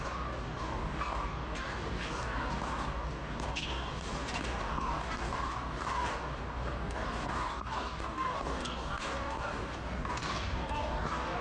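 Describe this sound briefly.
Pickleball paddles striking the plastic ball in a doubles rally: a run of sharp pops at uneven intervals, over a steady murmur of voices.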